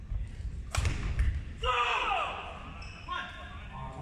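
Badminton racket strikes the shuttlecock once with a sharp crack about a second in, then a man's voice calls out. Low thuds of footsteps on the wooden court run underneath.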